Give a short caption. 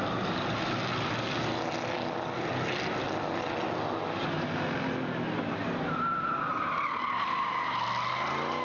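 A pack of Chevrolet Camaro and Pontiac Firebird V8 race cars running hard through a corner, many engines sounding together.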